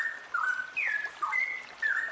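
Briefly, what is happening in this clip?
Female straw-headed bulbul (cucak rowo) calling on and on.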